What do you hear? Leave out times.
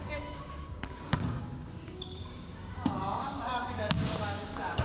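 Volleyball rally in a gym.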